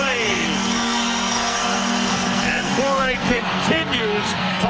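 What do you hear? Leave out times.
Arena goal horn blaring steadily over a cheering, whooping crowd, the horn signalling a home-team goal.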